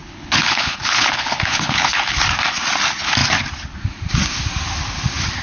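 Rustling, crinkling and light knocking as a cardboard box and plastic-wrapped intake parts are handled, starting about half a second in with a brief pause near four seconds.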